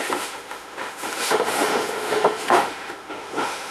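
Cardboard action-figure box with a plastic window being handled, its packaging rustling and crinkling, with a few small clicks and one sharp knock about two and a half seconds in.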